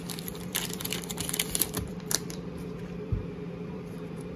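A clear plastic card sleeve crinkling and ticking as a hockey card is slid into it. The light crackles are busiest in the first half, with one soft thump later, over a steady low room hum.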